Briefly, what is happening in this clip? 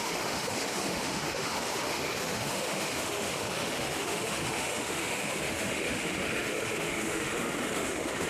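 Swollen, muddy creek in flood rushing over rapids.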